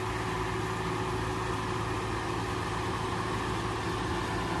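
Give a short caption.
Loud, steady din of a John Deere tractor engine pulling a poultry-house litter de-caker, mixed with the clatter of its conveyor lifting the chicken litter and shaking out the hard, caked pieces.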